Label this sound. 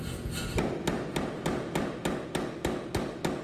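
power hammer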